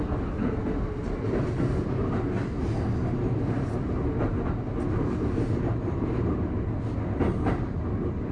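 Electric commuter train running along the track, heard from inside the driver's cab: a steady low rumble with a few sharp clicks of the wheels passing over rail joints.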